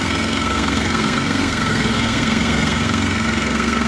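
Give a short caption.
Impact wrench hammering continuously on a puller's centre screw, which is forcing out the seized brake drum and shaft of an Allis Chalmers B tractor. The screw turns only very slowly under the load.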